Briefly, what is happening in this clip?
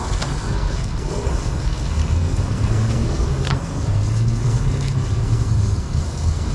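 A boat engine running at low revs, a steady low rumble whose pitch drifts slightly up and down, with a few light clicks scattered through it.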